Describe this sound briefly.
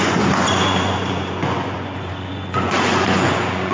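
Badminton rackets striking the shuttlecock in a fast doubles rally.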